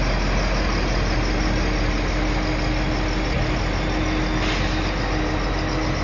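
Bitumen distributor truck's engine running steadily as the truck sprays binder onto the road from its rear spray bar, with a steady hiss over a low rumble.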